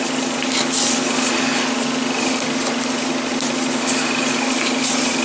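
Cotton macrame cord rustling and swishing as it is pulled through and tied into knots by hand, with two small sharp clicks, the louder about three seconds in, over a steady low hum.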